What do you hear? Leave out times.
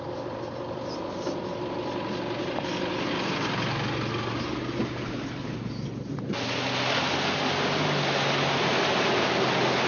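Four-wheel drives running along a muddy dirt track, engine hum with tyre and road noise, in several stretches that change abruptly. Two spells of loud rushing hiss.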